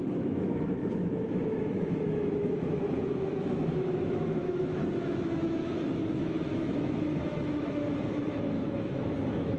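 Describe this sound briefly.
Metro train running, heard from inside the car: a steady rumble of wheels and motors with a whine.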